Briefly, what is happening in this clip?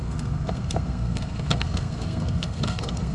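Scattered small metallic clicks, taps and rattles of hand tools and wires being worked on an air-conditioning unit's electrical connections.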